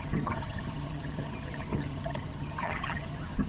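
Sounds aboard a fishing boat: a steady low hum, with three dull knocks on the boat about a second and a half apart.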